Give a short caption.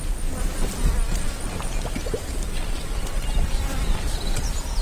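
An elephant herd feeding at close range: scattered soft snaps and rustles of vegetation over a steady low rumble.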